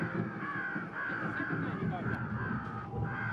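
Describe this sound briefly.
Crow cawing, repeated over and over, with people's voices underneath.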